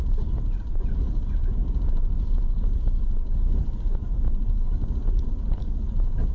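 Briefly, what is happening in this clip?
Vauxhall Corsa C's Z10XE 1.0-litre three-cylinder engine idling steadily, heard from inside the cabin.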